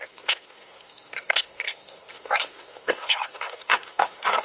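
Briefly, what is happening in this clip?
Footsteps crunching through dry harvested corn stalks.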